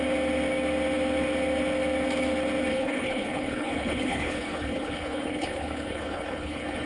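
Metal lathe running steadily, its spindle and gearing giving a constant whine over a mechanical hum; the sound eases a little about halfway through.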